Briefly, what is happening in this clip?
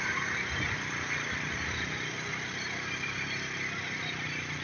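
Motorcycle engine running steadily while riding in city traffic.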